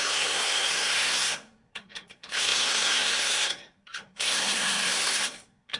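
Cordless impact wrench hammering bolts on a pickup's rear leaf spring mount: three bursts of about a second and a half each, with brief blips between them, and a fourth burst starting at the very end.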